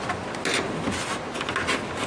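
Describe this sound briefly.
Irregular light clicks and taps of a small screwdriver and fingers working on a laptop's case, with a few sharper clicks among them.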